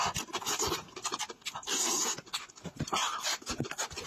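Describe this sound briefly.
Close-miked mukbang eating sounds: a man chewing and smacking on roast meat with his mouth open, wet mouth clicks mixed with breathy noise bursts.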